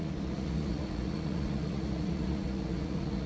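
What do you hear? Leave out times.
Scania K230UB bus engine running steadily, heard from inside the passenger saloon: an even, low drone that holds the same pitch throughout, over a rumble of the bus body.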